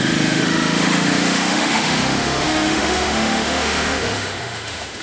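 A motor vehicle's engine running close by, then fading away about four and a half seconds in.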